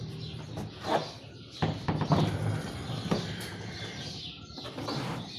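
Scattered knocks and rubbing from hands handling a plastic amplified-speaker cabinet as its rear control panel is fitted back in place, with birds chirping in the background.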